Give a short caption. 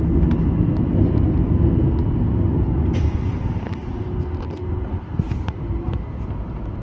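Electric train on a metre-gauge line heard from inside its front cab while running: a steady rumble of wheels and running gear on the track, with a faint whine that slowly falls in pitch.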